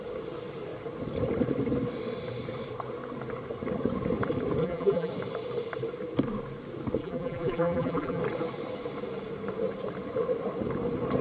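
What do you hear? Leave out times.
Muffled underwater sound picked up through a camera housing at a scuba dive.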